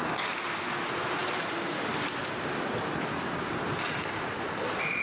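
Ice hockey game sound: steady rink noise with four sharp clacks of sticks and puck, then a referee's whistle blown briefly near the end.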